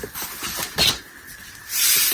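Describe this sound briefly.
Pages of a thick, heavy-paper photobook being turned and smoothed by hand: faint paper rustles and sliding.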